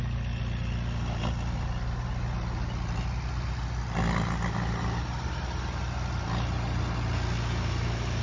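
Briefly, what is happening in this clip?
Heavy diesel earth-moving machinery running hard.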